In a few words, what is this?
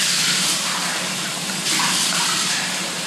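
water tap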